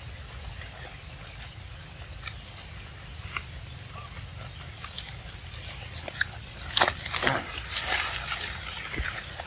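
A young monkey biting into and chewing a ripe mango: faint wet smacking and crunching, with a cluster of louder bites about six and a half seconds in.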